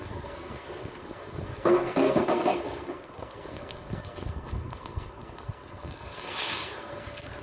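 Ribbon rustling and crinkling as hands fold and tuck it, with scattered light clicks and a soft sliding hiss near the end. A brief, louder sound about two seconds in fades over about a second.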